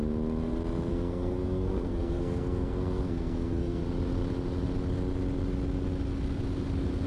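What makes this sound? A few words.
motorcycle exhaust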